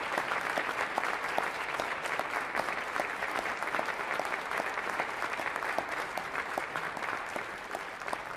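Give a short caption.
Audience applauding steadily right after the piece ends.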